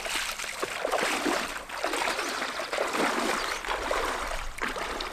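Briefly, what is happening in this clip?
Water splashing and sloshing, coming in irregular swells and lulls.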